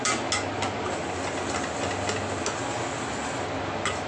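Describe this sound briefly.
Wire whisk stirring risen, fermented batter in a stainless steel bowl, the wires clicking against the metal side.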